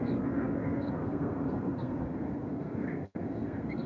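Steady low outdoor rumble with faint, short high chirps scattered through it. The sound drops out for an instant about three seconds in.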